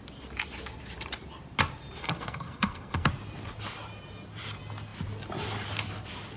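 Scattered light clicks and taps from hands handling a Hart 20V cordless drill and its battery pack while trying to fit the battery.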